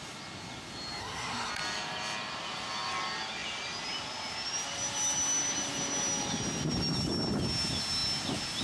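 Electric motor and propeller of a Multiplex FunCub RC plane flying overhead, heard as a high, steady whine that sags slightly in pitch. There is a sharp click about one and a half seconds in. Wind buffets the microphone in a loud rumble for about a second near the end.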